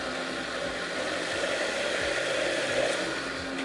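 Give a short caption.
A high-powered countertop blender running, churning a thick, creamy avocado and cacao shake.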